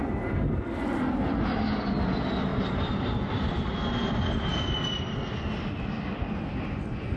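An A-10C Thunderbolt II's twin General Electric TF34 turbofans run loud as the jet passes. A high whine slides down in pitch through the middle of the pass.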